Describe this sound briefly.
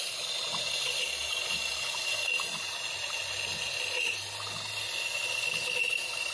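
Automatic bean-to-cup coffee machine brewing and dispensing: a steady hiss of its pump and hot liquid pouring into the cup.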